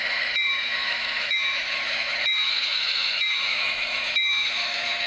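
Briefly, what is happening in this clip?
HO-scale NJT F7A model locomotive running past with its ESU LokSound decoder playing EMD 567 diesel sound through the model's small speaker.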